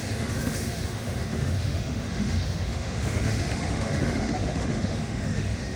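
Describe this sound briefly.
Double-stack intermodal container train passing at track side, its well cars' steel wheels rolling on the rails in a steady rumble.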